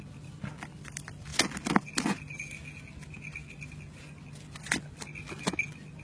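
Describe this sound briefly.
Fluffy slime being poked and pressed with fingers in a plastic tub, giving irregular crackles and small pops, over a steady low hum.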